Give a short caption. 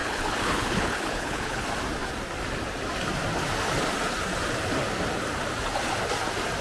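Small Baltic Sea waves washing steadily onto a sandy beach around wooden pier pilings.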